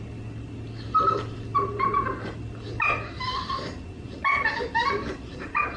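A pug cross whining in a string of short, high whimpers, coming in little clusters. It is the anxious whining of a dog torn between a treat and its fear of the harness.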